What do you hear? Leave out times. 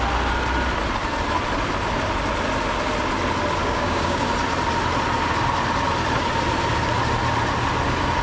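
Honda CB1300 Super Bol d'Or's inline-four engine running while the bike is ridden, its pitch rising and falling faintly with the throttle, under a steady rushing noise.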